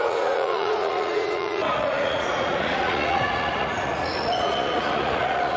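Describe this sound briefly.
A basketball bouncing on a hardwood gym floor during play, with voices and shouts echoing around the large hall.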